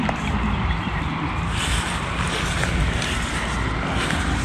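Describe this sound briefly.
Steady low rumble of wind on the microphone outdoors, with a few faint clicks scattered through it.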